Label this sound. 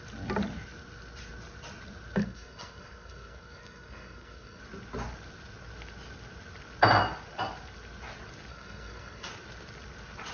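sizzling food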